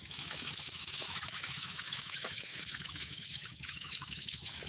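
Water trickling through shallow muddy water, a steady fine splashing that gets louder shortly after it begins.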